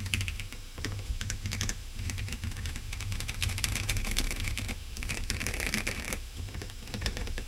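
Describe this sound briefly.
Continuous fast typing on an NK87 Entry Edition mechanical keyboard fitted with lubed and filmed Holy Panda tactile switches, Durock V2 stabilisers and a foam-modded case: a steady stream of keystrokes.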